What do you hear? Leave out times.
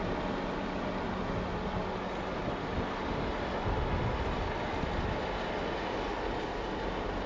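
A John Deere 6195R tractor and its Kaweco silage wagon unloading chopped maize: a steady mix of engine noise and the wagon's PTO-driven discharge rollers turning behind the open rear door.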